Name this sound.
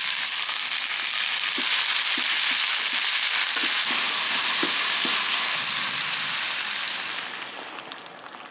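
knife chopping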